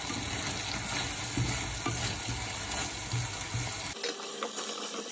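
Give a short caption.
Meatballs and sliced mushrooms sizzling in a reducing sauce in a small frying pan, turned with chopsticks that click against the pan now and then.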